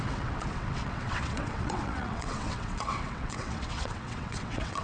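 Pickleball paddles hitting the hollow plastic ball: a string of sharp pops about two a second, as in a rally, some louder and some fainter.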